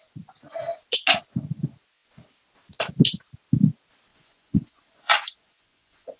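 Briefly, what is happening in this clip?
Scattered clicks and knocks: about five sharp ones spread irregularly, with a few duller thuds between them, heard over a video-call line.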